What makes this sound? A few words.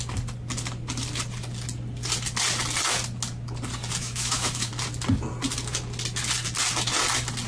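card pack wrapper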